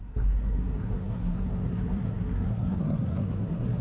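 Semi truck's diesel engine running with a steady low drone.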